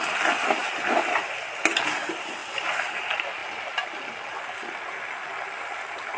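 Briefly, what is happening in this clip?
Water boiling in a steel pot.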